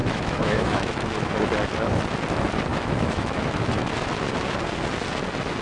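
Storm wind near a tornado blowing hard and steadily across the camera's microphone: a dense, unbroken rush of noise.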